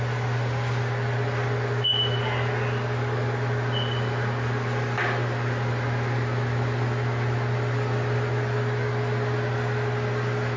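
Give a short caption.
Bathroom exhaust fan running with a steady hum.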